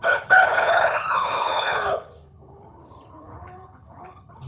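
A rooster crowing once, loud and about two seconds long, followed by softer clucking.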